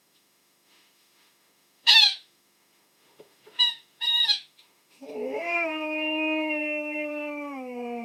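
Flat-coated retriever vocalising: a sharp yelp, two short yips, then one long howl held for about three seconds, its pitch dropping slightly at the end.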